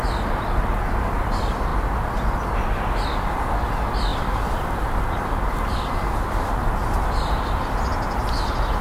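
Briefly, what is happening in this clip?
Steady low rumble of city traffic.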